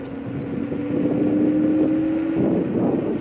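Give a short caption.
Zero 10x electric scooter under way: the hub motor's whine, a thin tone slowly rising in pitch, over tyre and road noise.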